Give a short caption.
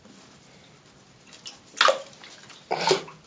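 Shallow water in a plastic basin splashing and dripping as hedgehogs paddle in it and a hand washes them: short irregular splashes.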